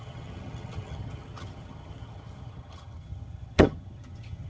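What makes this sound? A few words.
axe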